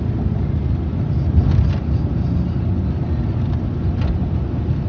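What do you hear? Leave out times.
Steady low rumble of tyre and engine noise inside a moving car's cabin, with a few faint clicks.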